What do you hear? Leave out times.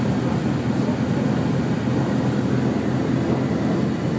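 Zenair 601 light aircraft heard from inside its cockpit in flight: the engine and propeller running steadily, with airflow noise, at an unchanging level.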